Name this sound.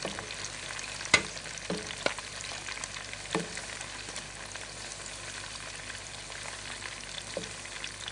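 frying oil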